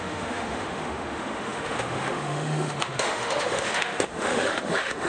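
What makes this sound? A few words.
skateboard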